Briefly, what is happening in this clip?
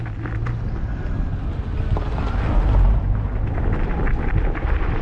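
Heavy wind buffeting on the microphone over the rumble of an electric scooter's over-inflated tyres on a frozen gravel path.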